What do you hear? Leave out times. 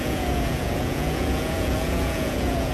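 Chainsaw running at a distance while cutting up a fallen tree, its pitch rising and falling over and over as it bogs in the cut and revs up again.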